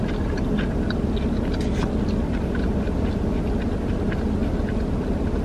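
Close-up chewing of a bite of fried chicken strip, with many small wet mouth clicks, over a steady low hum.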